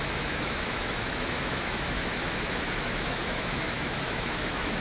十分瀑布, Pingxi District, New Taipei City - Waterfall
New Taipei City, Taiwan, November 2012